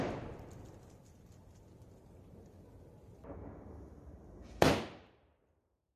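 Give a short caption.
Sukraa kuruvi firecrackers, large 5-inch single-bang crackers, going off.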